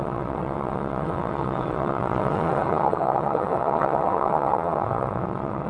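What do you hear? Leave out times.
Silent for the first moment.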